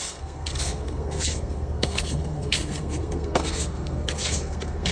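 An African pied crow tearing and pulling at green leaf blades with its beak and feet: short, scratchy rustles, about three a second and unevenly spaced.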